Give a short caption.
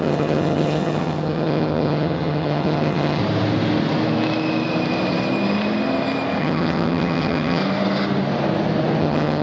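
Several racing car engines lapping a circuit, overlapping, each repeatedly revving up as it accelerates out of a corner and dropping back as it shifts or brakes.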